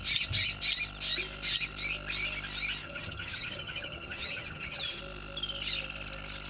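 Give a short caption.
Frogs calling at a waterhole.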